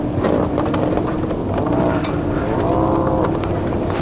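Two faint calls from an animal, each rising and falling in pitch, about two seconds in and again a second later. They sit over a low steady hum and a few soft ticks.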